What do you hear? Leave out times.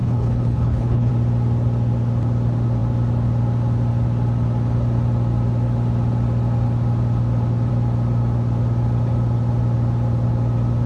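Cessna 172's piston engine and propeller running steadily in flight, heard from inside the cockpit as a constant low drone with a strong hum.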